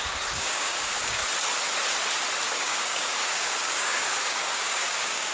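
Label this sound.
background noise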